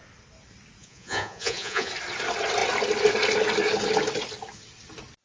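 Running water, starting about one and a half seconds in and fading out about a second before the end.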